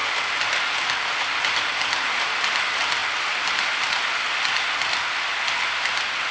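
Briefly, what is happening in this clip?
Model freight train of Chiki 7000 rail-carrier wagons rolling past on the track: the steady hiss of small wheels running on the rails, with fine rapid clicking.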